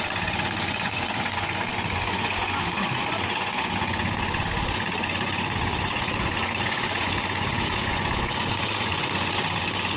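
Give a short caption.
Small fishing boat's motor running steadily while under way, mixed with the hiss of wind and rushing water.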